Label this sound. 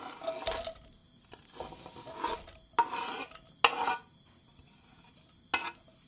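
knife chopping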